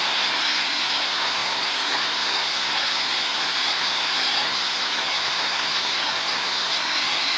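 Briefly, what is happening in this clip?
Small waterfall cascading over smooth rock ledges: a steady rushing splash of falling water.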